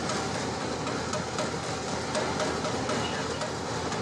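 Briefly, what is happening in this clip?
An all-weather lifeboat's diesel engines idling on its slipway before launch.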